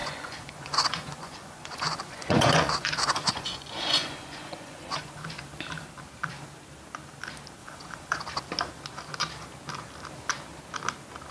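Small clicks and rustles of hands and pliers working insulated copper wire onto a terminal screw of a plastic switch plate, with a louder crunch about two and a half seconds in.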